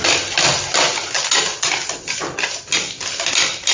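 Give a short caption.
Wire whisk beating a thick custard in a stainless steel pan.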